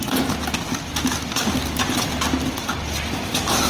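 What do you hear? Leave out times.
A stick stirring a thick cement-and-plaster screeding mix in a plastic bucket, with irregular knocks and scrapes against the bucket, over a steady low hum.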